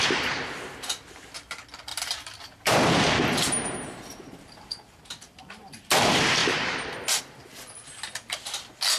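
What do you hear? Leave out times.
Rifle shots from a line of several shooters, fired at irregular intervals.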